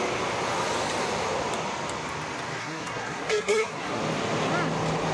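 Two short beeps of a vehicle horn in quick succession about three seconds in, over steady background noise.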